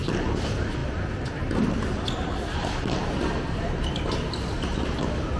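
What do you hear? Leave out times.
Tennis balls struck by rackets and bouncing during a doubles rally: a few sharp, separate hits.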